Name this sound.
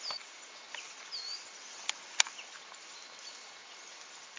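outdoor ambience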